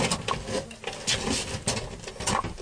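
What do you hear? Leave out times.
Irregular clicks, knocks and scrapes as a savanna monitor chomps a small rat in its jaws and shoves it against the wooden wall and floor of its enclosure.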